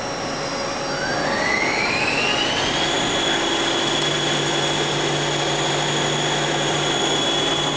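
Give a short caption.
Mazak CNC lathe running its program.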